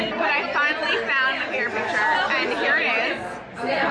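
Speech: people talking, with other voices chattering behind, and a brief lull near the end.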